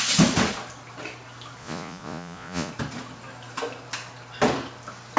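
Hard plastic parts of an aeroponic cloning machine being handled: a loud scrape as pieces are moved in the first half-second, then several separate knocks and clicks as the lid is lifted off the reservoir. A steady low hum runs underneath.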